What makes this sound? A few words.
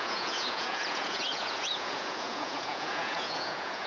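birds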